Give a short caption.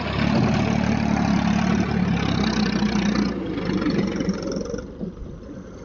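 Farm tractor's diesel engine running low.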